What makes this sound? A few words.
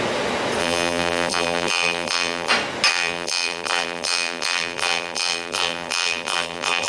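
chipping hammer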